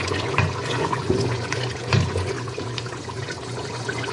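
Thick mutton curry gravy bubbling and spluttering in a steel pot over high heat, with irregular pops and a wooden spatula stirring through it, over a steady low hum. It is being fried down (bhuna) until the oil rises to the top.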